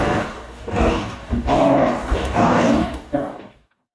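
Rough growling and snarling in about four bursts of under a second each, cutting off just before the end.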